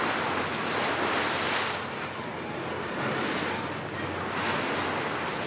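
Sea water rushing and splashing past the hull of a moving tour boat, swelling and easing every couple of seconds, with wind buffeting the microphone. A low steady hum, the boat's engine, runs underneath.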